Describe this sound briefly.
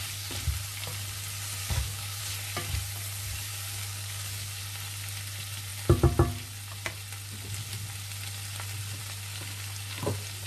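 Sliced cabbage, capsicum and carrot sizzling steadily in hot oil in a non-stick kadai.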